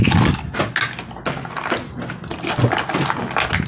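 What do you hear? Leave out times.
Shells of mussels, cockles and small sea snails clicking and clattering against one another as a hand rummages and sorts through a basin full of them.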